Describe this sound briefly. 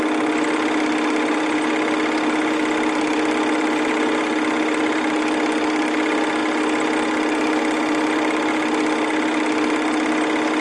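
Home-movie film projector running: a steady, unchanging whir of its motor and film mechanism.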